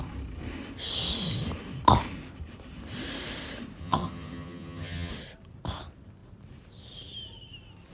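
Play-acted snoring: four rounds, about two seconds apart, each a short sharp intake followed by a longer hissy breath out, the last exhale whistling downward in pitch.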